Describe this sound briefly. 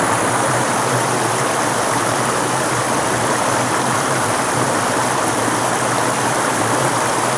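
River water flowing and rushing over stones: a steady, even rush with no breaks.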